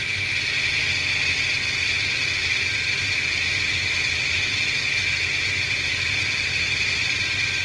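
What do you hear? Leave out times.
Snowmobile running steadily along a trail, a constant engine and track drone heard from on the machine, with a thin high whine that comes and goes several times.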